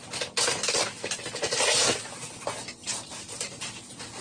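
Cardboard shipping box being opened by hand: faint, irregular scratches, tearing and rustles as the tape on top is cut and pulled and the flaps are worked loose.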